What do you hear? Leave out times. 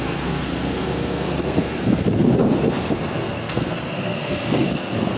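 Engine and road noise of a moving vehicle.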